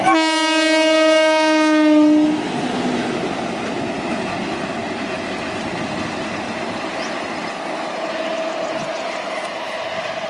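Indian Railways WAP-7 electric locomotive sounding its air horn in one long blast of about two seconds, its pitch sagging slightly as it ends. The steady rumble of the locomotive running on the rails follows.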